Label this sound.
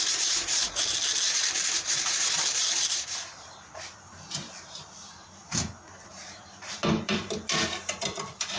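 steel wool scrubbing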